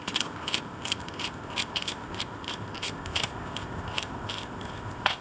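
Small screwdriver backing out a folding knife's pivot screw: a run of quick, light clicks, about five a second, with a sharper click near the end.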